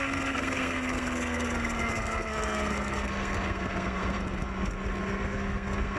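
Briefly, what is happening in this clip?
Motorcycle engine running at road speed, heard from the rider's own bike with heavy wind rumble on the microphone.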